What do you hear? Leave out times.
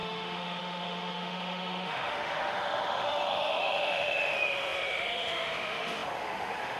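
Radio-controlled model semi-truck driving past close by, with a steady engine-like drone.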